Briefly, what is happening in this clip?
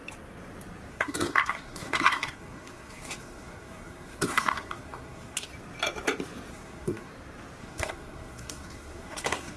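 Glassware being handled.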